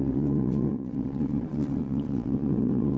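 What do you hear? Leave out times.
Honda CBR600RR inline-four with a Leo Vince exhaust running at low revs.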